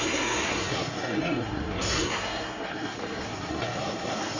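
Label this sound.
freight train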